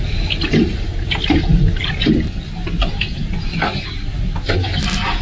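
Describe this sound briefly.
Small waves lapping and slapping against a fishing boat's hull in irregular splashes, over a steady low rumble.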